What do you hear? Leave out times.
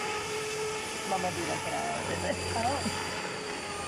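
Radio-controlled model helicopter flying at a distance, its motor and rotors giving a steady high whine, with people's voices talking over it now and then.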